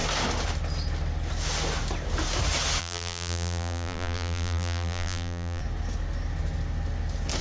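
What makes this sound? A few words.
feed bag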